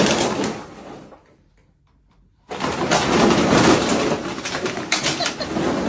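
Empty plastic bottles crinkling and clattering, with the fabric of a pop-up playpen rustling, as a dog thrashes about inside the bottle-filled pen. A burst fades over about two seconds, there is about a second of near quiet, then the crinkling runs on continuously.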